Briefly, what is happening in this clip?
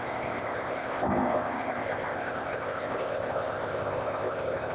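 Hitachi Seiki milling machine running, a steady mechanical hum and whir from its motor and gearing.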